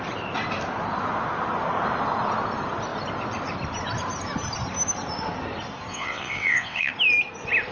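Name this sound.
bird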